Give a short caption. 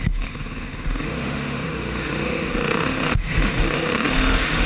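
Dirt bike engine being ridden hard, its revs rising and falling over and over, with wind rushing over the helmet-mounted camera and scattered sharp knocks.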